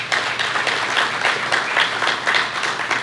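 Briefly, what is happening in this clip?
Audience applauding.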